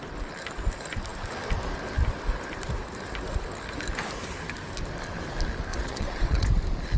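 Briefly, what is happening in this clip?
Spinning fishing reel being wound by its handle, the gears running with a steady whir as line is retrieved.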